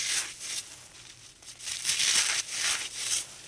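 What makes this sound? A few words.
cornstarch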